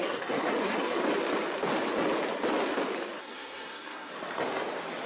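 Fireworks going off overhead: a sharp bang, then dense crackling for about three seconds that thins out, and another single bang near the end.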